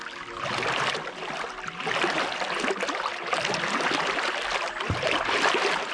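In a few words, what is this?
water splashing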